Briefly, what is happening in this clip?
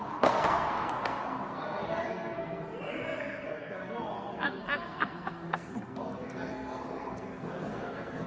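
Paddleball rallies: the rubber ball cracks sharply off solid paddles and the front wall, with echo from a large indoor court hall.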